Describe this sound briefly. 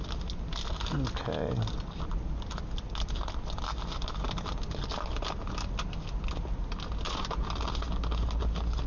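Baseball card pack wrapper being torn and peeled open by hand, a run of irregular crackly crinkling.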